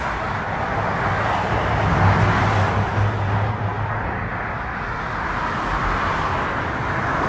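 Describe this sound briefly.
Twin-engine airliner's jet engines idling on the apron after pushback.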